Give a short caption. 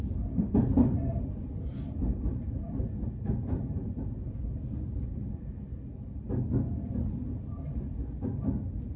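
Semboku 9300-series electric train running along the line: a steady low rumble of wheels on rail, broken by sharp clacks at irregular intervals over rail joints and points.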